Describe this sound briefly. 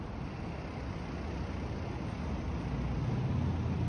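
A motor vehicle drives past on the street.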